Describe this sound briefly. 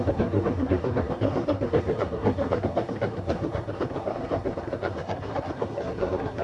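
Isle of Man Railway 3-foot-gauge steam locomotive working a train: rapid, even exhaust beats and the clatter of the running gear.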